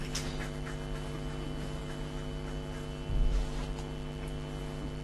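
Steady electrical hum under a quiet pause, with a few faint ticks and a soft low thump a little over three seconds in.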